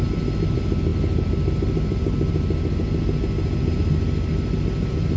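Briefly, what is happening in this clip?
Helicopter in steady level flight, heard from aboard: a loud, even rotor throb with a steady high-pitched turbine whine over it.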